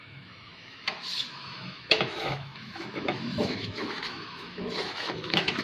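Clear plastic protractor and ruler handled on paper: a sharp tap about two seconds in, then scattered clicks and paper rustling as the ruler is laid down and shifted into place.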